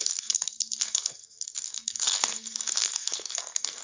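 Foil wrapper of a Pokémon booster pack crinkling and tearing as it is worked open by hand, an irregular run of small crackles.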